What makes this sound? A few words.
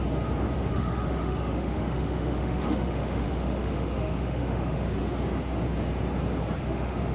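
traffic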